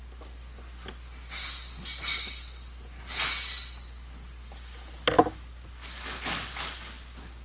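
Handling noise as screws are refitted to the base of a Panasonic Toughbook CF-30 laptop: a few soft scraping swishes and a sharp double clack about five seconds in.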